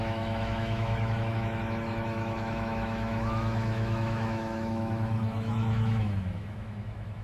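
A hot air balloon's engine-driven inflation fan running steadily, with the propane burner firing a long flame into the envelope. About six and a half seconds in, the fan engine's pitch drops as it slows down.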